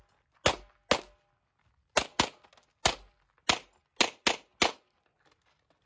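Pistol fired rapidly, about ten shots in quick pairs and singles over five seconds, each crack followed by a brief echo; the firing stops about five seconds in.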